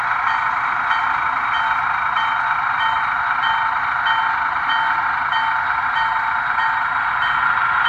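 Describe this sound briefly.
HO scale model diesel switcher running on the layout.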